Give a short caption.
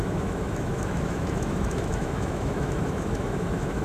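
Steady low engine and tyre rumble of a car driving slowly through town, heard from inside the cabin.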